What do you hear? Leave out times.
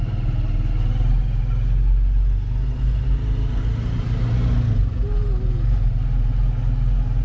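Motorcycle engine of a tricycle (motorcycle with sidecar) running steadily at low road speed, heard from inside the sidecar as a continuous low rumble.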